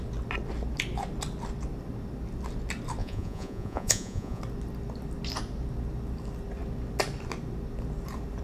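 Biting and chewing lemon pepper chicken wings: a string of short, sharp mouth clicks and small crunches about once a second, over a steady low hum.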